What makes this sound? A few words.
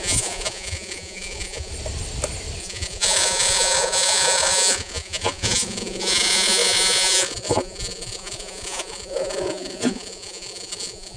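drawer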